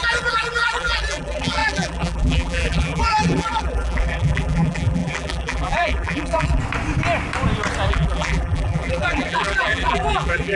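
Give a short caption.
Players' voices calling and shouting across a cricket field.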